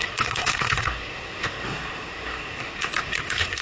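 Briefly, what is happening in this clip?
Typing on a mechanical keyboard with round, typewriter-style keycaps and blue-stemmed switches.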